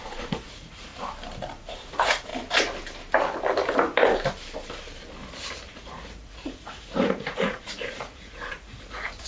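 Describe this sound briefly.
Scissors cutting large sheets of coloured paper, with the paper rustling and crackling as it is handled and turned.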